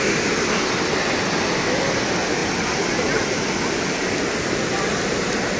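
Floodwater rushing through a breach in an earthen embankment: a steady, loud rush of churning muddy water.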